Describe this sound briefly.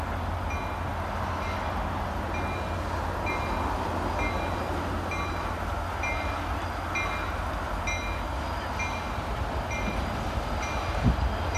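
Utah Railway EMD GP38-3 diesel locomotive hauling a freight train as it approaches; its low engine rumble grows steadily louder. A bell rings at an even pace throughout.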